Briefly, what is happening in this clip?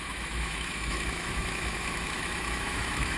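Go-kart engine heard onboard.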